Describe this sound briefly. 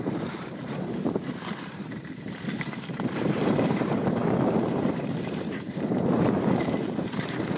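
Wind rushing over a handheld camera's microphone during a fast downhill ski run, swelling and easing in gusts, with scattered knocks from the camera being jostled.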